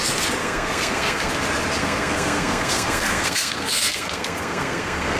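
Sheets of printed paper rustling and crinkling as they are handled and pressed onto a wall, over a steady rumbling noise.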